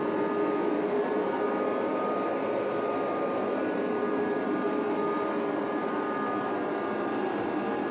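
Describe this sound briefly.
Kirby Heritage 2 upright vacuum cleaner running steadily, fitted with its Rug Renovator carpet-shampoo attachment, with a constant motor whine over an even rush of air.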